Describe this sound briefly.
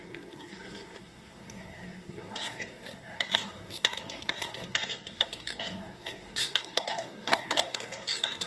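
Metal cans of kidney beans being opened, drained and tipped out: irregular clinks, taps and scrapes of metal.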